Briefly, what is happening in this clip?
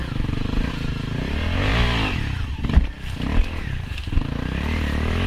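Enduro dirt bike engine revving up and down under throttle as it is ridden over rough trail.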